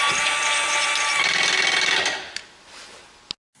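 A 1000 lb electric linear actuator running with a steady whine as it drives the anchor's steel linkage. About one and a half seconds in it turns louder, with a fast rattling clicking for under a second, then winds down and stops. A single sharp click follows near the end.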